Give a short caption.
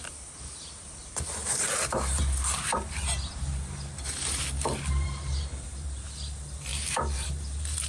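Chef's knife chopping bell peppers on a wooden cutting board.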